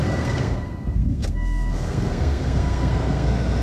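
Volvo XC90 2.4 D5 five-cylinder diesel idling, heard from inside the cabin as a steady low rumble with a faint high whine. There is a single click about one and a half seconds in.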